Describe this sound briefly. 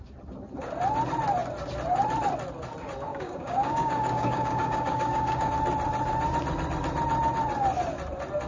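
Electric sewing machine stitching a seam. There are two short bursts.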